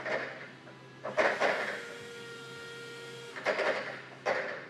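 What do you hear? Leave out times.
Hydraulics of an electric Caterpillar EP25KPAC forklift being worked from the seat: the pump motor runs in short spells with a steady whine, broken by about five loud, noisy surges.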